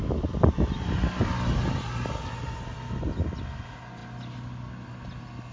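A loud, uneven low rumble that dies down after about three seconds, with a few faint Eurasian tree sparrow chirps above it.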